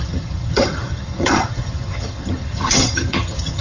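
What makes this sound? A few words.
washer fluid tank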